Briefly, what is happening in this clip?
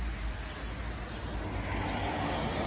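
Wind buffeting the phone's microphone as a steady low rumble.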